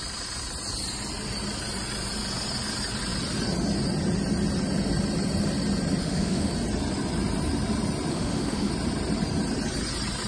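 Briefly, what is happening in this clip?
Maruti Suzuki Swift's engine idling steadily during an HHO engine carbon clean.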